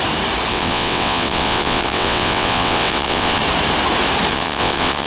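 Shallow river rushing over stones and small rapids: a steady rush of running water that grows slightly louder.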